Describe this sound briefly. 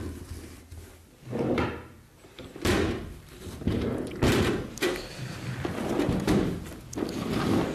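Handling sounds of a small flux-core welding machine and its accessories on a wooden workbench: a string of irregular knocks and thunks, with rustling from the carrying strap and torch cable, and the side cover being opened and the wire spool handled.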